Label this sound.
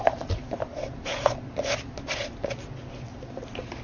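scissors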